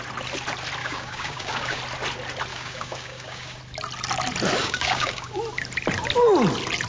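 Splashing, gurgling water as a figure plunges under and sinks, swelling about four seconds in, with a short loud falling sound near the end.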